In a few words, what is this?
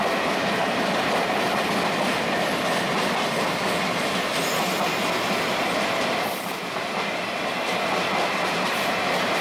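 freight train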